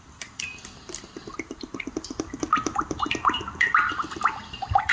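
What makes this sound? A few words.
pouring oil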